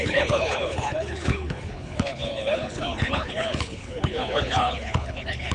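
Basketball dribbled on an outdoor hard court: a run of sharp bounces, unevenly spaced at about one or two a second, over the chatter of spectators' voices.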